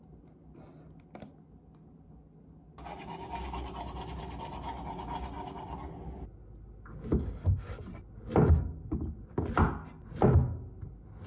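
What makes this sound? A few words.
knife chopping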